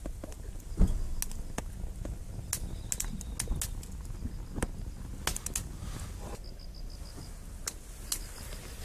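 Split firewood crackling as it burns in a small metal box stove: about a dozen sharp, irregular pops and snaps over a low steady hiss.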